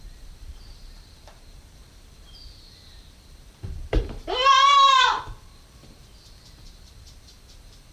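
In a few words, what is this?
goat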